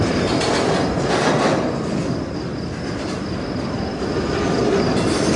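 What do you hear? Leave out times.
A freight train's cars rolling past: a steady rumble of steel wheels on rail, with clanks and a few brief squeals. A faint high, steadily pulsing tone runs underneath.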